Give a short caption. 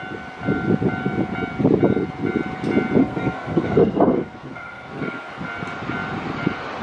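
Japanese railway level-crossing warning bell ringing in a steady, evenly repeating tone over irregular rushes of noise.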